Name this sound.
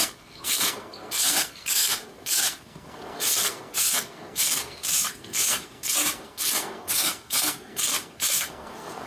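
spray can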